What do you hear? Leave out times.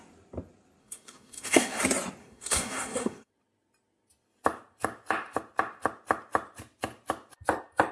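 Chef's knife cutting on a wooden cutting board: slicing and dicing a red cayenne pepper.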